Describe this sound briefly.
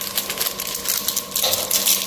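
Crinkling and rustling handling noises, with three sharp knocks, over a steady electrical hum.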